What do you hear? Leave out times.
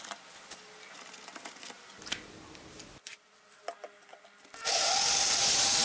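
Electric drill boring holes through a plastic washing-machine pulsator.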